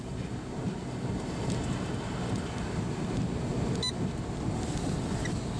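Thunderstorm rain and wind: a loud, steady low rumble of noise, with a sharp click right at the start and another about three and a half seconds in.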